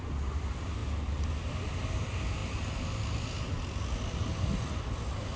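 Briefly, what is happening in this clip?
Steady road-traffic noise of a city centre: a low rumble with an even hiss over it, without distinct events.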